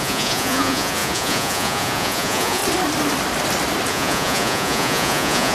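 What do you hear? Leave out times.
Steady downpour of thunderstorm rain.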